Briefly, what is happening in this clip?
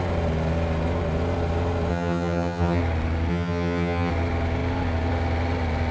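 Superbike engines running.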